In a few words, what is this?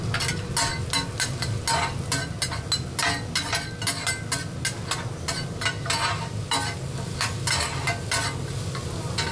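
griddle stir-frying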